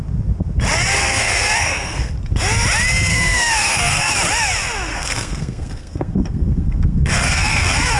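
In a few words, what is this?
chainsaw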